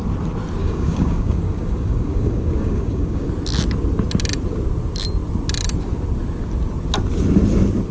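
Wind buffeting the microphone, with a few short sharp clicks from the spinning reel about halfway through as the line is taken up after a cast.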